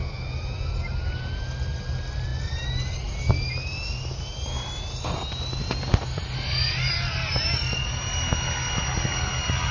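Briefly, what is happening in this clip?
Small RC helicopter spooling up.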